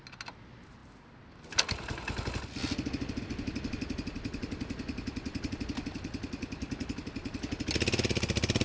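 Yamaha SR400's single-cylinder four-stroke engine being kick-started: a couple of faint clicks, then it fires about one and a half seconds in and settles into an even thumping idle. It is revved briefly near the end.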